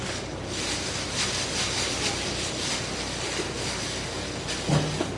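Plastic bag and food wrapper crinkling as they are handled, over a steady background hiss, with a short low hum near the end.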